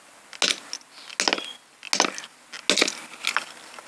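A mallet striking a plastic toy motorbike on concrete: five sharp blows, about one every three-quarters of a second, the last one lighter.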